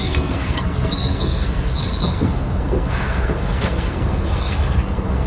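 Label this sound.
room tone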